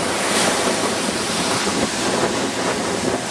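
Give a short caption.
Surf breaking and washing up a sandy beach, with wind buffeting the microphone.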